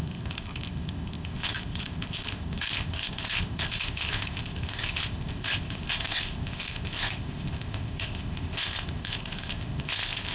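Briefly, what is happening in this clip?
Square-1 puzzle being turned quickly by hand.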